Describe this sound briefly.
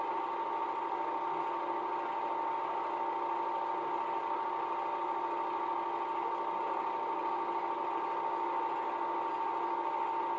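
Home-movie film projector running: a steady mechanical whir with two constant humming tones, unchanging throughout.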